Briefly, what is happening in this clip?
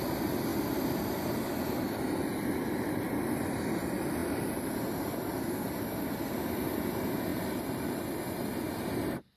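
Harbor Freight propane weed-burner torch burning with a loud, steady rush of flame. A short sharp burst marks its lighting.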